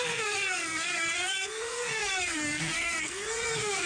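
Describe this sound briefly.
Handheld mini grinder (rotary tool) running as it grinds into a coconut shell.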